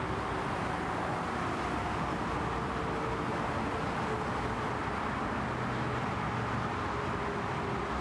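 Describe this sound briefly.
Steady roar of airliner jet engines.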